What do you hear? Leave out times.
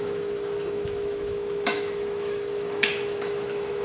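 Spoon and fork clinking and scraping on a dinner plate now and then, about five sharp clinks.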